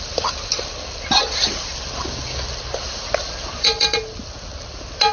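Spoon stirring food in a metal pot over a wood fire, with light scraping and a soft sizzle. About four seconds in and again near the end, the spoon clinks sharply against the pot a few times, each clink ringing briefly.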